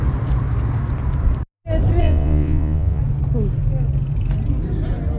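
Street ambience with a steady low traffic rumble, broken off by an abrupt cut about one and a half seconds in; after it, faint voices over a lower background rumble.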